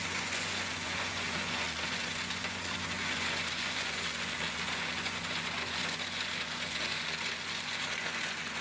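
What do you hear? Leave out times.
A diesel rail track-maintenance machine working along the line.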